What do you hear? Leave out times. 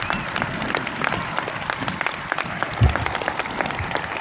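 Outdoor crowd applauding.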